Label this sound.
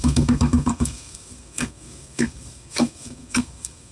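slime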